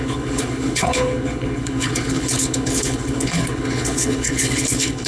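Stainless steel canteen being handled: one metallic clink with a short ring about half a second in, then a run of light clicks and taps from the canteen and its cap.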